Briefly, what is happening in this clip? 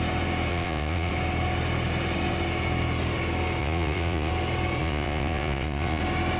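Massey Ferguson 1736 tractor's three-cylinder diesel engine running steadily under load, driving a two-stage shaft-driven snow blower that is cutting and throwing snow. It grows a little louder as the tractor passes close.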